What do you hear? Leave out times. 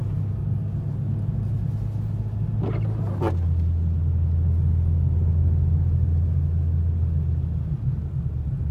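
Car driving along a snow-covered road, heard inside the cabin: a steady low drone of engine and tyres that shifts slightly in pitch a few times, with a few faint clicks.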